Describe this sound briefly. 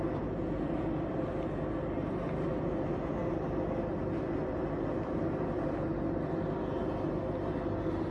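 Automatic rice weighing and packing machine running.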